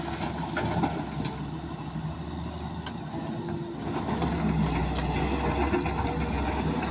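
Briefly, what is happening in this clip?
Diesel engine and hydraulics of a Hitachi crawler excavator working under load as it digs and swings.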